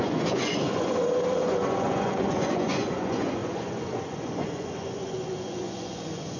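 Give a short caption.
An Izuhakone Railway Sunzu Line electric train approaching and passing close by, its wheels clacking over the rails and squealing.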